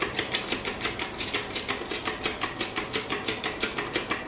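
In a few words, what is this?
spray bottle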